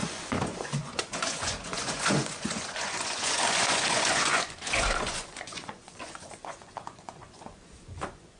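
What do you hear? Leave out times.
Unboxing noises: a cardboard box being opened and plastic-wrapped vacuum cleaner parts rustling and crinkling, with many scattered knocks and clicks as the parts and hose are lifted out.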